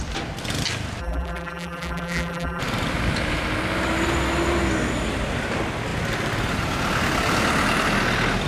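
Street traffic: motor vehicle engines running and passing, with a truck going by close, loudest near the end.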